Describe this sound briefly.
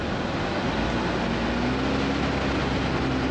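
A car driving on a paved road: steady tyre and road noise.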